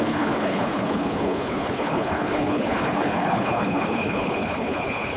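MTR East Rail Line Metro-Cammell (MLR) electric train pulling into a platform: a steady rumble of wheels on rail. A high whine strengthens and falls slightly in pitch in the second half as the train slows.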